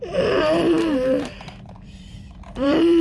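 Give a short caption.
A voice making dinosaur roar and growl noises for toy dinosaurs: four long, drawn-out vocal roars with short pauses between.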